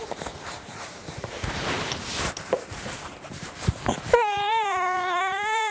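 Fabric and straps rustling with small clicks as a newborn is lifted out of a buckle carrier. About three-quarters of the way in, the baby gives one long, wavering, high-pitched cry.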